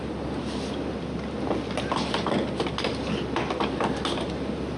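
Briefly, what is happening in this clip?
Scattered light clicks and taps from a marionette being worked at a miniature piano, over a steady low hum.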